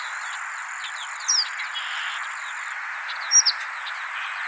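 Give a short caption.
Recorded horned lark calls: many short, high-pitched chirps in quick succession, a few of them louder, over a steady background hiss. This is the lark's high, two-part 'dee-dee' call, which can be mistaken for the chestnut-collared longspur's call.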